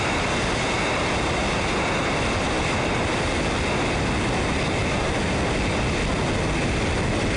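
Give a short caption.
Onboard sound of a liquid-oxygen/ethanol sounding rocket in flight: a loud, steady rushing roar from the vehicle and its airflow, heard through the onboard camera. It holds level.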